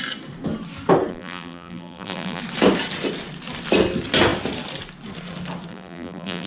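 Small loose metal parts clinking and knocking together as bagged parts are handled, with the crinkle of plastic parts bags; a few sharp clinks, loudest about two and a half and three and a half seconds in.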